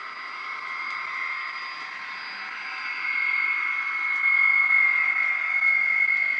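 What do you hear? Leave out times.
Model Class 73's HM7000 sound decoder playing its electric-mode sound through the loco's small speaker.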